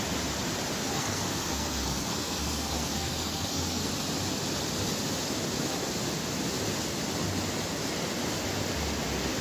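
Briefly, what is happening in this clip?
Rushing whitewater of a rocky mountain stream pouring over boulders, a loud steady roar.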